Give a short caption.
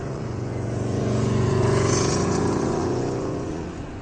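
Traffic passing on a narrow street: a car goes by with a rush of tyre and engine noise.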